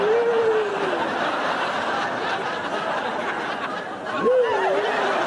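An audience murmuring and laughing, with wordless voice sounds rising and falling in pitch, once at the start and again about four seconds in.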